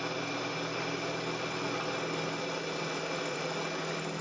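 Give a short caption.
Milling machine spindle running steadily while a twist drill cuts into an aluminium block, a steady mechanical hum with several held tones.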